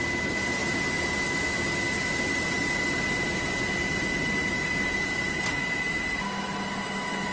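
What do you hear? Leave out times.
MH-60S Seahawk helicopter's twin turboshaft engines and rotor running on deck, heard from inside the cabin: a steady loud rush with a high turbine whine.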